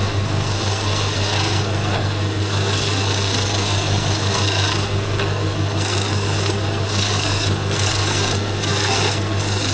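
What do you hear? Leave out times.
Small wood lathe running with a steady low motor hum while a skew chisel cuts a spinning wooden spindle. The rough scraping cut breaks off briefly many times as the tool is lifted and moved along the work.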